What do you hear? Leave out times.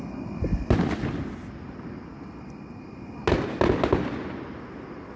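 Fireworks going off out of sight.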